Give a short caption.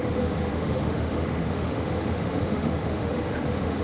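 Inside a KiHa 40 series diesel railcar running along the line: a steady drone of the underfloor diesel engine and wheels on rails, with a constant hum and a few light knocks.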